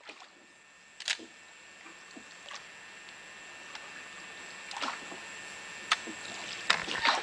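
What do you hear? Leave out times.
Oars of a rowboat dipping and splashing in river water, with water trickling and dripping, as irregular small splashes over a faint steady hiss.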